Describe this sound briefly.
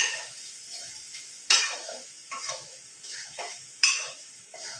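Metal spoon scraping and stirring paneer cubes in spiced oil in a steel kadai.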